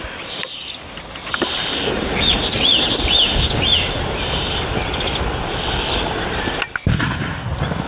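Small birds chirping, a run of short repeated sliding calls, over steady outdoor background noise. A sharp click comes about half a second in, and a sharp click and a louder knock come close together near the end.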